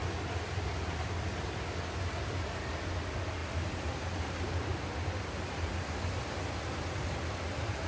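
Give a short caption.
Water running over stones in a small garden cascade, a steady rushing.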